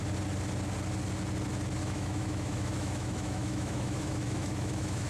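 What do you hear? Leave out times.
A boat engine running steadily, a constant low drone, with water rushing past the hull.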